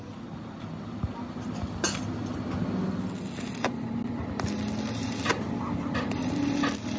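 A machine running with a steady low hum, with several sharp metallic clicks and knocks at irregular intervals.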